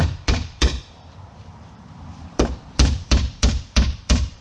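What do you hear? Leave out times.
Hammer driving nails into wooden trim on the house wall.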